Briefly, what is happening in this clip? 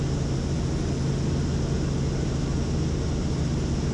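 Helicopter in flight, heard from inside the cabin: steady engine and rotor noise with a strong low hum, unchanging throughout.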